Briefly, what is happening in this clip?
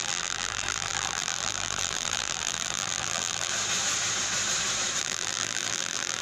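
Darjeeling Himalayan Railway toy train approaching, a steady hiss that slowly grows louder.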